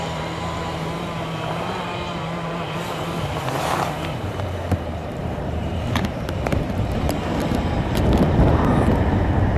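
Steam locomotive approaching tender-first, its running sound growing louder as it nears. A series of sharp clicks comes in the second half.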